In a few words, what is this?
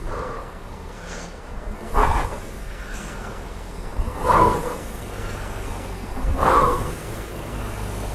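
rowing machine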